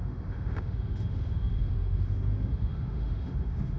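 Steady low rumble of a road vehicle on the move, engine and road noise, with a light click about a second in.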